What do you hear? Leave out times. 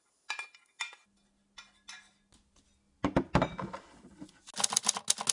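Wooden spatula and metal spoon scraping and clinking against nonstick pans as stir-fried noodles and chicken are served out: scattered short scrapes and clinks.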